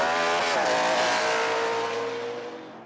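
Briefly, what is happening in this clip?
NASCAR stock car's V8 engine at racing speed, its note falling and rising again and again as the driver lifts, brakes and accelerates through the gears.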